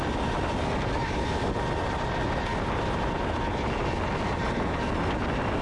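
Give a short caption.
Speedboat under way at speed: its Honda outboard motor running steadily, with wind buffeting the microphone and water rushing past the hull.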